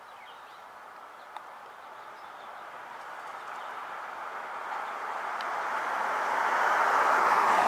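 A road vehicle approaching, its road noise growing steadily louder for about eight seconds, then cutting off suddenly.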